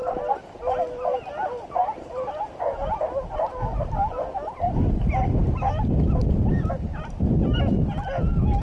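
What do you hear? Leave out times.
Beagles baying in chorus as they run a rabbit's scent: a continuous run of short, wavering hound calls from several dogs at once.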